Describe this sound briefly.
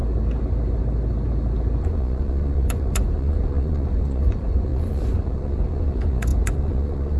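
Steady low hum inside the cabin of an Audi Q3. About fifteen sharp, irregular clicks sound over it from the MMI control knob and buttons as the infotainment menus are stepped through.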